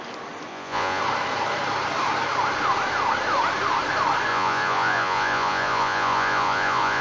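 Siren in a fast up-and-down yelp, rising and falling about three times a second, cutting in suddenly about a second in.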